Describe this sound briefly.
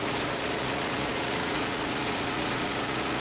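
An engine running steadily and loudly: a constant drone of several held tones over a rushing noise, with no change in speed.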